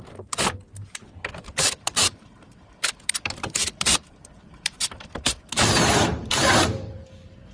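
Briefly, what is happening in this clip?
Cordless drill with a socket bit undoing the bolts of a metal underbody cover: a run of quick clicks and rattles.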